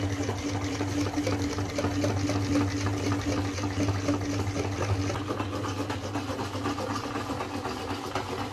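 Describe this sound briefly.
Slime squeezed through a metal meat grinder's plate, with a dense wet crackle over a steady machine hum.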